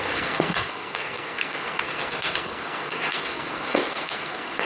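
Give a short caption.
Irregular sharp crackles and pops of a small tinder fire of cardboard, birch bark, dried grass and wood shavings as it is being lit.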